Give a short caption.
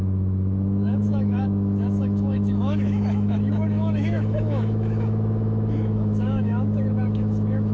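Nissan 350Z's 3.5-litre V6 heard from inside the cabin while driving. The engine note wavers through a few shifts.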